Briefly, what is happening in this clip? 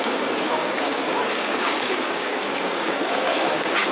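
Outdoor forest ambience: a steady high-pitched insect drone.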